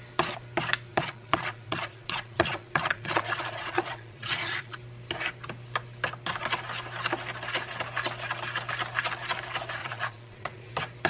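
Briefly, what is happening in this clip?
Metal spoon stirring thick barbecue sauce in a plastic mixing bowl.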